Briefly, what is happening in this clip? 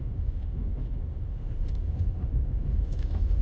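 Steady low rumble of a car's engine and tyres on the road, heard from inside the car as it drives along slowly.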